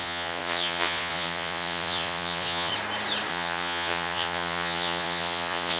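Several birds calling: repeated short whistles that slide downward in pitch, mixed with chirps, over a steady low hum.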